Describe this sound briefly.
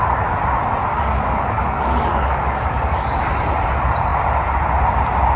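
Outdoor ambience: an irregular low rumble of wind on the microphone over a steady background hum.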